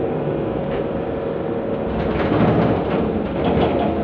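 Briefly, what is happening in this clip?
Large hydraulic mining excavator's diesel engine and hydraulics running steadily under load, heard from inside the operator's cab, as the bucket dumps into a haul truck and swings back to the dig face.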